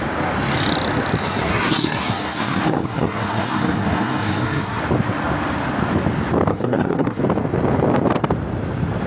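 Moving vehicle's road and engine noise with gusty wind buffeting the microphone.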